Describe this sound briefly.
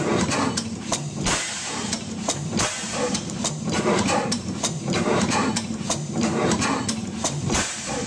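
15 HP St. Mary's sideshaft hit-and-miss gas engine, with a drop-cam igniter and mechanical valves, running steadily, its low hum overlaid by rapid, repeated mechanical clicks and knocks.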